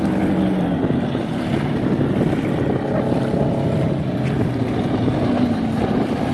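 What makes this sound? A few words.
jet boat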